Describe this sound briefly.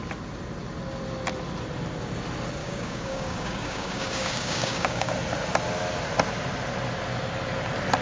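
A car driving slowly on a snow- and slush-covered street, its engine and tyre noise running steadily.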